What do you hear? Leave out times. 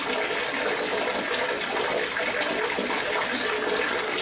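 Steady rushing background noise like running water, with faint light rustles.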